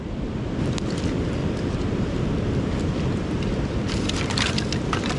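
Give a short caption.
Steady low rush of wind and surf, with wind buffeting the microphone. Over it, scattered crackles and clicks from a small fire of dry sticks being fed.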